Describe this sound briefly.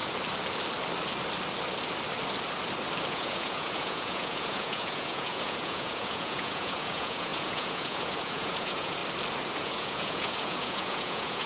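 Steady rain falling, an even hiss flecked with the patter of individual drops.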